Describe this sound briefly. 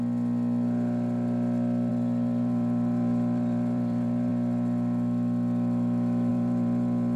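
Steady electric hum of a dental lab vibrator running while investment slurry is poured into a casting ring, shaking out air bubbles. It holds one even pitch throughout.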